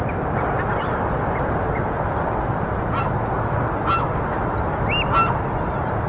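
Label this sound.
goose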